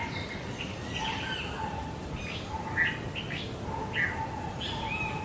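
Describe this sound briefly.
Several songbirds chirping and singing over one another, with quick high chirps and trills.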